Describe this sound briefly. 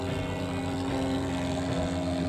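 Portable pulse-jet thermal fogger, a Swingfog SN50 type, running steadily while it blows out insecticide fog.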